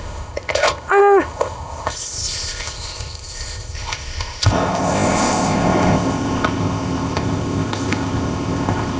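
Small gas canister camping stove burning: a steady burner noise that starts abruptly about four and a half seconds in, with a sharp click at its onset.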